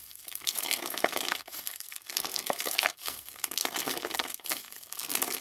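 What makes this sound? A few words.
slime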